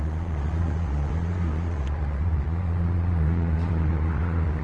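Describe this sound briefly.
Wind rumbling on the microphone: a steady low, rough noise with no distinct events.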